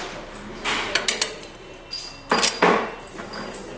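Socket wrench on a long extension bar tightening the cylinder-head nuts of an air-cooled single-cylinder engine: metal clicks and clinks, a quick run of clicks about a second in and a louder metallic clatter around two and a half seconds in.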